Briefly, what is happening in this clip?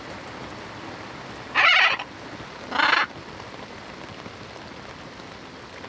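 Steady heavy rain falling on a sailboat's deck. Over it a green-winged macaw gives three short, loud squawks.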